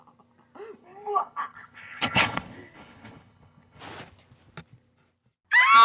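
High-pitched human screaming, very loud, starting about six seconds in, breaking off briefly and starting again. Before it come faint squeaky vocal noises and two breathy gasps.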